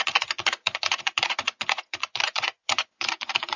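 Rapid clicking like typing on a computer keyboard, in quick runs broken by short pauses. It starts and cuts off abruptly.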